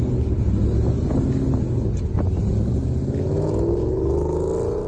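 Car engine running, then revving up with a rising pitch over the last couple of seconds.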